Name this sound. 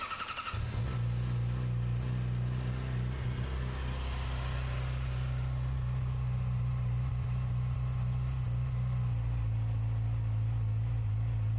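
motorcycle engine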